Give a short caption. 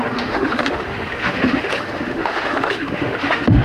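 Kayak paddle strokes splashing and dripping in calm river water, a steady uneven swish.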